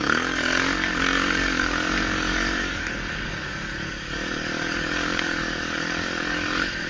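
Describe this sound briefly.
Enduro dirt bike engine heard from on board while riding, its pitch climbing and dropping again and again as the throttle is rolled on and off through the gears.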